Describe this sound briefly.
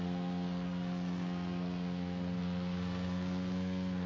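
Airboat's engine and rear air propeller running at full throttle, a loud steady drone, straining to drag the swamped hull off the bank.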